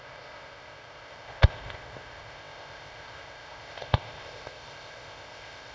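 Distant firework bangs: two sharp reports about two and a half seconds apart, each trailed by a low rumbling echo, with a third going off at the very end, over faint steady hiss.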